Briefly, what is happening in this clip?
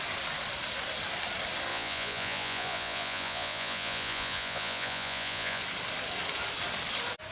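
Artificial waterfall splashing steadily into a pond, a loud even rush of water.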